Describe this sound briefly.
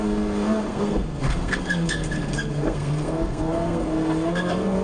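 Ex-Cup VW Lupo race car's four-cylinder engine, heard from inside the cabin, driven hard through a slalom. Its note climbs under acceleration and falls back again and again as the driver lifts and shifts, with a few deeper drops in revs.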